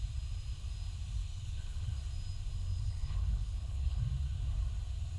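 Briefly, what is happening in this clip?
Steady hissing air with a constant low rumble from a robotic car-body paint booth: the booth's airflow and the robots' paint atomizers at work.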